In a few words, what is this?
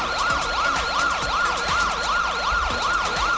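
siren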